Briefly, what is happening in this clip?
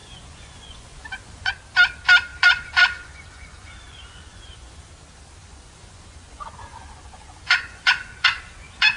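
A hunter's turkey call worked aggressively, imitating a hen: sharp single clucks and cutts.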